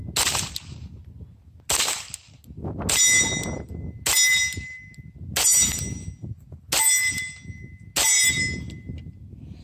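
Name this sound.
pistol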